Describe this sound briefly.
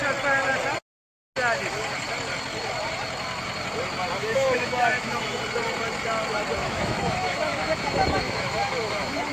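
A truck engine idling steadily under people talking.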